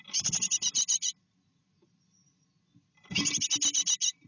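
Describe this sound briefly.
Great tit nestlings in a nest box begging.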